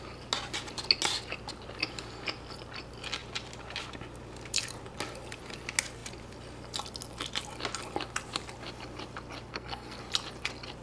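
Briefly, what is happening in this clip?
Close-up eating sounds: wet chewing and lip-smacking on pizza-cheese pork cutlet, with a plastic spoon clicking and scraping in a plastic lunchbox tray.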